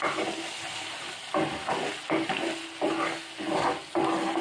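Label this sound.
frying egg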